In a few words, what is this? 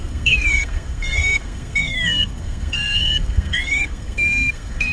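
variometer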